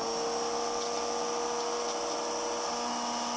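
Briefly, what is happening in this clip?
Electric juicer motor running with a steady whine.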